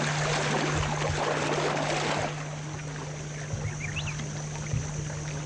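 Water swishing and lapping against the hull of a dugout canoe being poled through shallow swamp water, louder for the first two and a half seconds and faint after that. A brief faint high chirp about four seconds in.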